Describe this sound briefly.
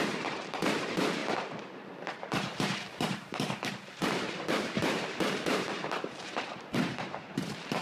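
Fireworks finale.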